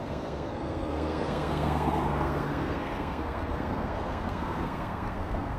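Road traffic: a motor vehicle passing, its engine hum and tyre noise swelling to a peak about one and a half seconds in and then easing off into steady traffic noise.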